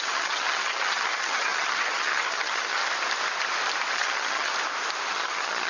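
Audience applauding steadily, dying away at the end.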